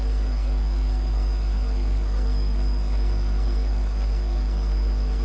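Steady low electrical mains hum with a constant hiss and a faint high whine, with a few faint clicks around the middle.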